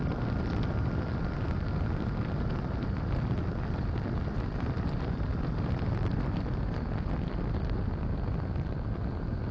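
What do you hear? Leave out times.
Loud, steady wind buffeting on a motorcycle-mounted microphone at riding speed, over the running of a 2007 Honda Shadow Aero 750's V-twin engine.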